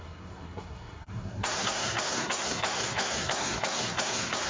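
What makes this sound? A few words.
pistol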